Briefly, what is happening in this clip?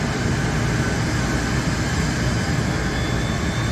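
Steady jet whine over a low rumble from a Boeing 787-9 Dreamliner being pushed back by a tug.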